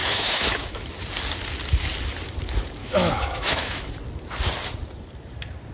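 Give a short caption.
Rustling and crunching in dry leaves and brush, in a few short rushes, as someone moves on foot through the woods.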